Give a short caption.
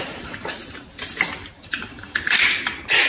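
Crab shells cracking and snapping as they are broken open and eaten close to the microphone: a handful of sharp cracks.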